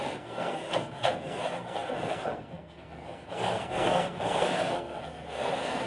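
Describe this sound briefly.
A long metal straight edge scraped back and forth across fresh cement plaster on a wall, a repeated rasping rub with each stroke as the plaster is levelled.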